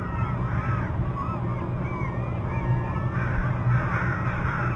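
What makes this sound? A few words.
birds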